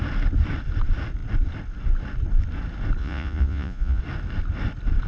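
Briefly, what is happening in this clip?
Footsteps crunching through snow while walking, with rubbing and wind noise on a body-worn action camera's microphone.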